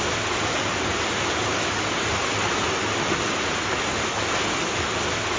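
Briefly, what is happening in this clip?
Steady rushing noise of wind and river water, with a low hum underneath.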